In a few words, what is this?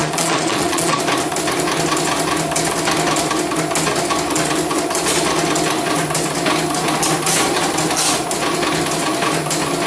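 embroidery machine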